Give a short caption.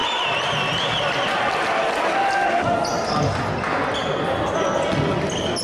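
Futsal players' shoes squeaking in many short, high chirps on the hardwood court of a sports hall, over a steady hubbub of voices from the stands.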